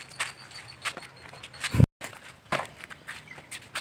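Dry coconut husk fibre rustling and crackling in irregular bursts as it is pulled apart by hand, with one dull knock about two seconds in.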